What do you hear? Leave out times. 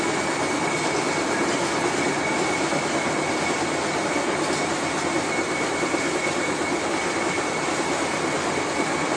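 Large Fitchburg horizontal spline and pinion hobbing machine running, a steady mechanical noise with a constant high-pitched whine.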